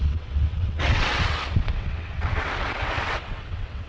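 Two bursts of hissing gas venting from a fuelled Falcon 9 rocket on the pad, each about a second long, a little over a second apart. A low, steady rumble runs beneath them.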